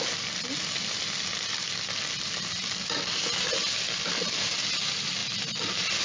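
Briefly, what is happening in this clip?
Pork pieces sizzling steadily as they fry in their own rendered fat in a pot, the water already cooked off and the fat still rendering out. A metal spoon stirs them, clicking and scraping against the pot now and then.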